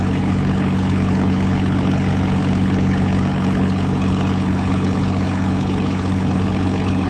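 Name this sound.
tractor engine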